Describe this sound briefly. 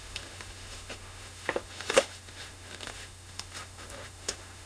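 A mail package of comic books being handled and unpacked: scattered crinkles, rustles and knocks.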